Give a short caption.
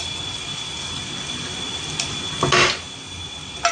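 Minced garlic sizzling in hot oil in a nonstick frying pan.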